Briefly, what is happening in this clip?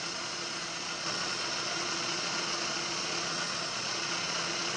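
ProtoTrak TRM CNC bed mill's spindle running steadily with a drill bit in the drill chuck, drilling a bolt-hole pattern into an aluminium block.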